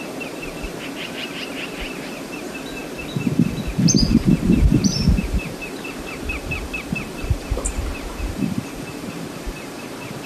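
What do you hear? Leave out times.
Steady rush of river water with scattered short, high bird chirps and a long, fast-pulsing high trill.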